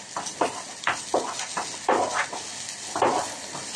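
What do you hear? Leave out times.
Spinach-and-cheese börek frying on a round flat pan.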